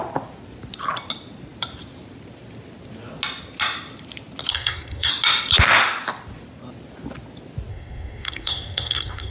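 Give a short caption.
Metal fork clinking and scraping against a ceramic bowl while tossing cucumber noodles, in irregular sharp clinks.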